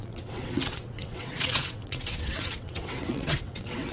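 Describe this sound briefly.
Plastic protective film on a diamond painting canvas being smoothed flat with a spatula: the film crinkles and rustles under repeated scraping strokes.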